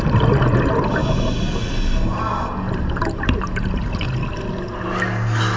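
Water rushing and sloshing around the camera as it rises and breaks the surface, with crackling splashes. About four and a half seconds in, a steady low hum comes in.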